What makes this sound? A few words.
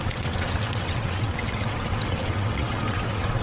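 ambient noise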